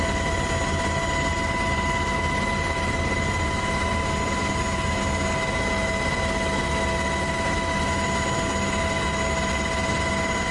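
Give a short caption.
Helicopter in flight, heard from inside the cabin: a steady rumble of rotor and engine noise with constant high whining tones.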